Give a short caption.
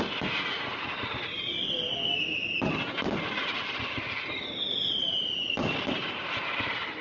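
Fireworks display.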